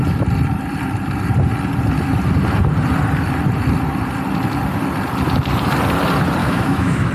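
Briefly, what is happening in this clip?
Wind rushing over the camera's microphone and tyre noise from a bicycle riding along a paved road: a steady, low buffeting.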